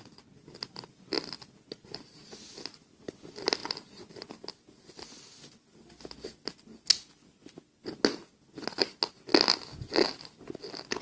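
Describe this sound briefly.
A person biting and chewing pieces of slate pencil: a run of irregular, crisp crunches.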